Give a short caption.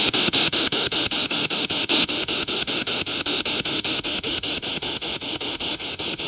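Spirit box sweeping through radio stations: a loud, steady hiss of static chopped into rapid fine pulses.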